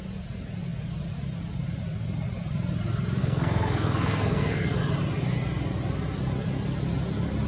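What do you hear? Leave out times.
Motor vehicles going past.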